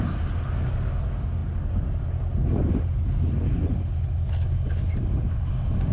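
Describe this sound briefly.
A pickup truck's engine idling steadily, a constant low rumble.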